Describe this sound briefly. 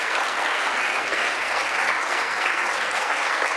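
Audience applauding: dense, steady clapping of a large crowd with no let-up.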